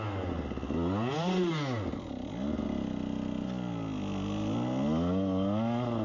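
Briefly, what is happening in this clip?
Two-stroke enduro dirt bike engine under way on a trail, revving up and down again and again as the throttle is opened and shut, with a few short sharp knocks near the highest revs.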